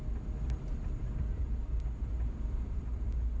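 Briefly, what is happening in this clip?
Moving vehicle's engine and road noise: a steady low rumble with faint engine tones that climb slightly as the vehicle speeds up.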